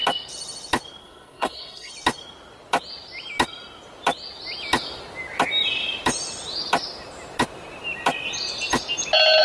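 Sharp, dry knocks at an even, clock-like pace, about three every two seconds, with faint chirping between them. Near the end a short, bright ringing tone joins in.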